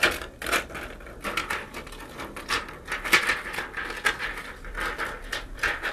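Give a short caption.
Peel-off lip gloss slime being stretched and squeezed by hand, giving off rapid, irregular crackles and clicks that sound like plastic packaging.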